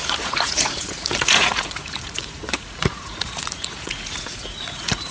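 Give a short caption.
Hands working in shallow mud and water, sloshing and squelching, with fish splashing in the muddy puddle. Sharp wet splashes and clicks come irregularly.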